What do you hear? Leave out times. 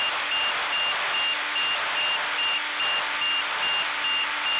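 Loud steady static hiss from an FPV plane's onboard audio feed.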